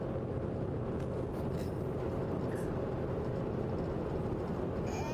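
Steady road and engine noise inside a moving car's cabin. Near the end a toddler's high-pitched laugh starts, rising in pitch.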